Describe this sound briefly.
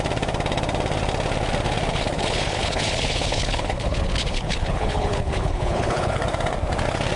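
Rental go-kart engine running under the driver, heard from the seat.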